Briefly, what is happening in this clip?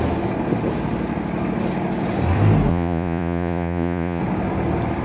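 Engine running steadily nearby, a low hum that shifts in pitch a few times.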